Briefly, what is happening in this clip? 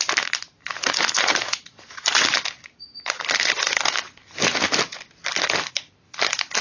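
Plastic sweet wrappers crinkling and tearing in many short, irregular bursts as packaging is handled and opened.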